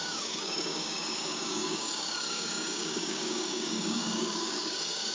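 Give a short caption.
Corded electric drill with a paddle mixer running steadily, crushing whole grapes into a pulpy mash in a plastic bucket. Its whine wavers slightly in pitch as the load shifts.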